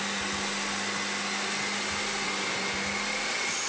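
Diesel pickup truck engine running hard under load on a chassis dyno: a loud, steady mechanical roar with a faint whine slowly rising in pitch.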